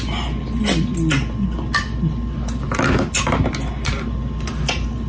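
A person eating seafood boil close to the microphone: scattered wet chewing and smacking clicks, with one louder knock about two and a half seconds in.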